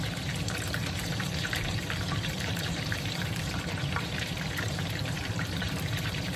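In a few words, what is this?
deep frying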